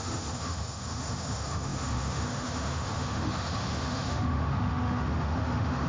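Electric welding arc hissing and crackling on steel tube as the loop is welded onto the S51 frame, cutting off about four seconds in. A steady low rumble runs underneath throughout.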